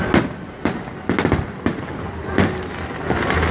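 Aerial fireworks bursting: a run of sharp bangs about every half second, with several cracks in quick succession about halfway through.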